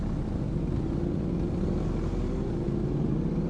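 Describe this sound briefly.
BMW GS motorcycle under way.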